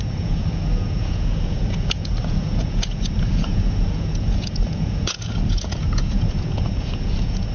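Scattered sharp clicks and taps of hard plastic as Mercedes-Benz W213 E-Class dashboard air vent housings are handled and pried at with a plastic trim tool, the loudest about five seconds in. Under them runs a steady low rumble.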